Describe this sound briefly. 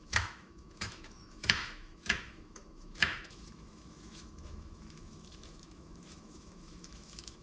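Chef's knife chopping green peppers and parsley on a wooden cutting board, each stroke a sharp knock of the blade on the wood.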